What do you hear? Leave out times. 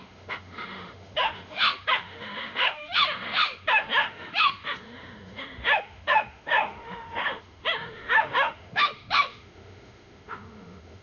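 Young Taiwan dog puppy, about two months old, barking in quick runs of short barks.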